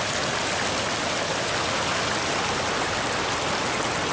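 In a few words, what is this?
flowing water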